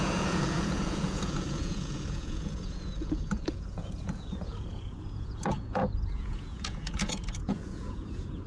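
APG canister gas stove's burner hissing, then dying away over the first couple of seconds as its valve is turned off. Then metal clinks and two loud knocks about six seconds in as the pot is handled and lifted off the stove.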